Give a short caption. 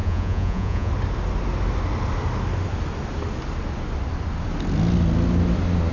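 Road traffic: vehicle engines running close by.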